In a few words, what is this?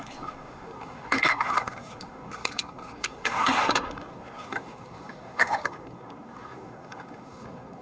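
cookware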